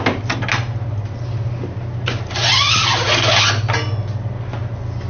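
Old brake/stop cable of a Toro push mower being pulled out of its housing and handle: a few sharp clicks and knocks, then about a second and a half of the cable scraping and rasping as it slides free.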